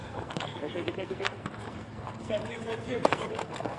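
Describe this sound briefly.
Soccer players calling and shouting to each other during play, mixed with sharp knocks of the ball being kicked and striking the court, and running footsteps.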